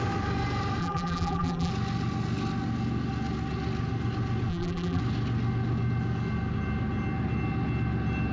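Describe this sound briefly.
Union Pacific freight train passing at a grade crossing: its diesel locomotives rumble steadily and low.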